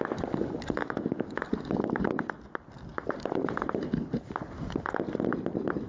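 Small-arms gunfire in a firefight: many sharp rifle shots coming in quick, irregular bursts, with a short lull about two and a half seconds in.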